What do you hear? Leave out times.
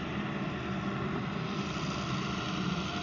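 Hitachi hydraulic crawler excavator's diesel engine running steadily under load as the machine digs and slews, with a few sharp knocks.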